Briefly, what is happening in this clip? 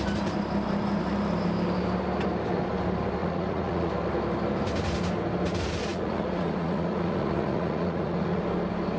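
Diesel switcher locomotive's engine running steadily as it pulls a flatcar slowly along the track, with brief high hisses now and then.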